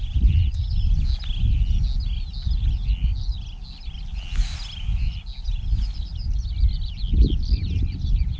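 Many small birds chirping in a dense chorus of short, quick high chirps, over a low rumbling noise.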